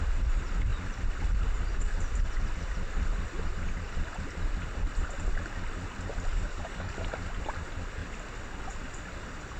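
Stream flowing past rocks: a steady rushing, with a low rumble underneath that eases a little over the second half.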